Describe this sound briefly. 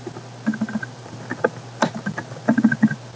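Computer keyboard being typed on: short runs of quick key taps with brief pauses between them.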